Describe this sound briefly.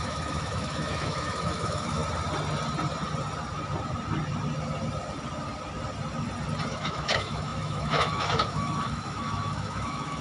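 Diesel engines of hydraulic excavators and a dump truck running steadily, with a few sharp knocks as the buckets dig and dump ore.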